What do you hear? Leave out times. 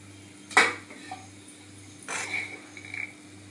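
A spoon scraping and knocking against a non-stick wok while a sprouted black gram salad is stirred.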